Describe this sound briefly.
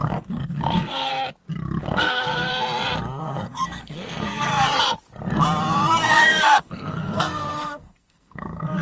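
Domestic pigs grunting and squealing, several calls overlapping.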